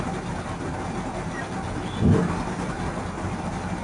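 Steady low background hiss and hum of a desk microphone, with one short low voice sound, a mumbled syllable, a little over two seconds in.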